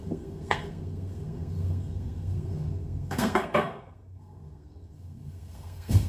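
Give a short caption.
Kitchenware clinking and knocking: a metal spoon and a glass coffee jar with its glass lid handled and set down on a stone counter. There are single clinks.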